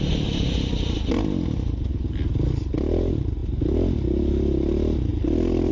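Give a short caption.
Motocross bike engine revving hard, heard up close from on the bike, its pitch rising and falling over and over as the rider accelerates, shifts and backs off through the turns. A few knocks and rattles come through over the rough track.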